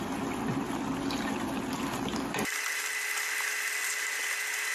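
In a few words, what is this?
simmering food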